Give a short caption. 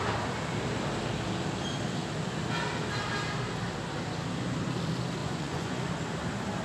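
Steady hubbub of a dense, packed crowd of commuters, many voices mixing into a constant noise.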